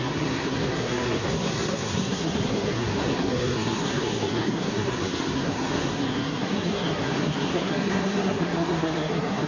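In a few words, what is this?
freight train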